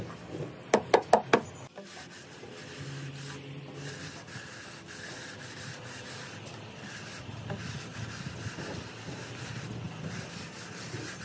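A wooden straightedge is rubbed and scraped across wet cement plaster on a brick wall to level the surface, a continuous gritty scraping. About half a second in there is a quick run of four sharp knocks.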